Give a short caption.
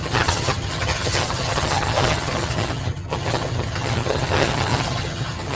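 Brown packing paper rustling and crinkling as it is handled, spread and tucked around a garden bed, with a low steady rumble underneath.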